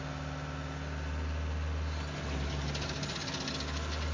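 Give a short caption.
Caterpillar 277B compact track loader's diesel engine running steadily under load as the machine drives and works its lift arms and bucket.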